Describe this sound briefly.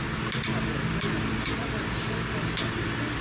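Sous vide immersion circulator's temperature dial being turned by hand: six short, sharp clicks at uneven intervals as the setting is stepped up and down.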